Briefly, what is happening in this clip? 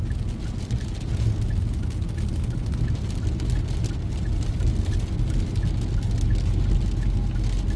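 Steady road and tyre noise of a car driving on a wet highway, heard from inside the cabin, with rain hitting the windshield.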